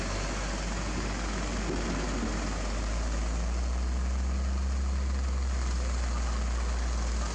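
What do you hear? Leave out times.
Hyundai Robex 210LC excavator's diesel engine running under hydraulic load as it digs and loads rock.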